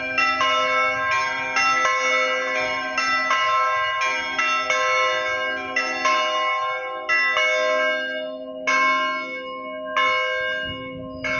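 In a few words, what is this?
church bell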